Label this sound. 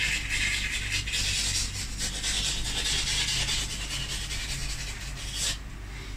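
pastel drawing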